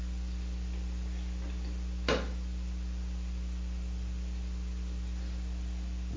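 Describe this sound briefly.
Steady low electrical hum, broken by two sharp knocks from the neighbours' building work.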